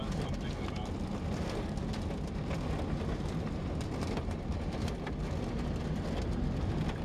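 Heavy rain hitting a moving car's glass and body, with frequent sharp ticks of drops striking, over the low rumble of the car on the road.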